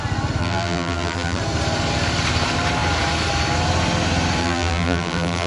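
Tata Safari Storme's diesel engine running under load in a steady drone as the two-wheel-drive SUV churns through mud, its wheels throwing up muddy water.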